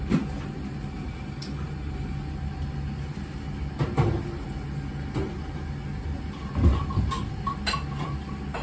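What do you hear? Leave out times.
Steady low hum of a ramen shop's interior, with a few short knocks and clinks of tableware.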